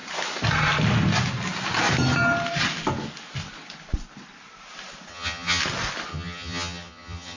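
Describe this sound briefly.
Irregular footsteps, scuffs and knocks of a person walking through the bare, debris-strewn rooms of a derelict brick building.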